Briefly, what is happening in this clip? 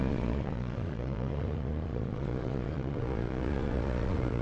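Single-cylinder ATV engine running under load while riding over loose gravel, its note rising and falling with the throttle.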